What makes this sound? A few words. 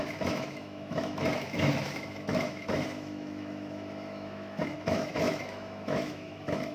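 sewing machine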